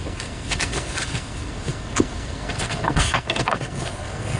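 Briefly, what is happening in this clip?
Irregular knocks and clacks from handling an electric dip-style crepe maker and its batter dish, as the crepe maker is turned over, dipped and set back down.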